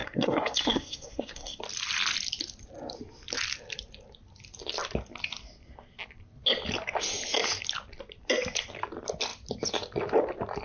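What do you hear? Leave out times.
Close-miked eating sounds: chewing and slurping of thick noodles and sauce-covered dumplings eaten by hand, an irregular run of sticky clicks and sucking noises.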